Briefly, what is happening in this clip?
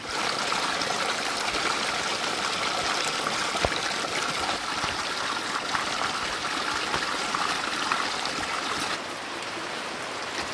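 Steady rushing water noise with fine scattered drip-like ticks.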